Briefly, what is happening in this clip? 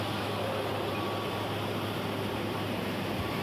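Steady outdoor ambience of wind and distant surf with a low machine hum underneath, and a faint high beeping that comes and goes.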